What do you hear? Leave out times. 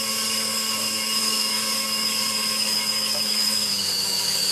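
The small DC motor and gear train of an inkjet printer's ink pump whining as it runs.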